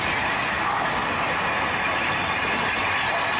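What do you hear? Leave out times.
Bulleid Battle of Britain class steam locomotive running on the track, wheels clattering over the rails.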